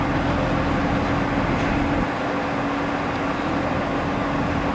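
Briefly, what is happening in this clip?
Steady mechanical hum over a noisy background.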